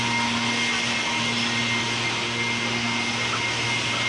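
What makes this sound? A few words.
motor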